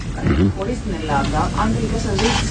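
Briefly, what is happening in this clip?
Speech: a person talking.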